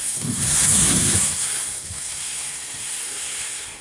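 Wind buffeting the camera microphone: a steady hiss with a loud rumbling gust about half a second to one and a half seconds in.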